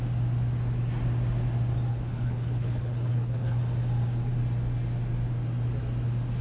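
A steady low hum under an even wash of background noise, unchanging throughout.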